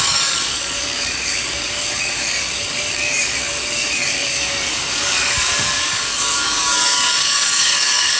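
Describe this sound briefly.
A power tool working metal.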